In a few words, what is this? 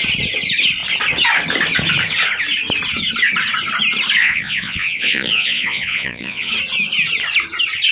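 chicks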